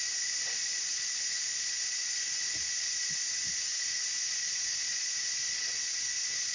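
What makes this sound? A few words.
pressure cooker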